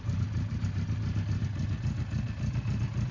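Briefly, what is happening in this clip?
A 1987 Yamaha FZR1000's inline-four engine cold-started.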